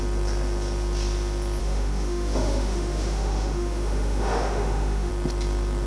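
Steady electrical mains hum: a constant low drone with a steady higher tone over it. Two faint rustles come about two and a half and four seconds in.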